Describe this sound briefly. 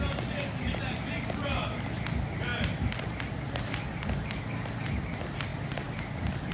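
Jump rope slapping the gym floor in a steady, quick rhythm of clicks as she skips, over a low steady hum.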